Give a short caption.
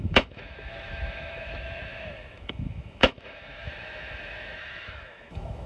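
Paslode cordless trim nailer firing nails into new bay-window trim boards.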